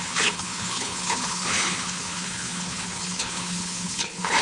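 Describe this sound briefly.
Onion and garlic sizzling in hot oil in a stainless pot.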